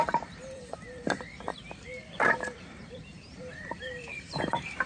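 Wooden offcuts from an old bed clacking against each other as they are stacked onto a fire, several sharp knocks with the loudest about halfway through.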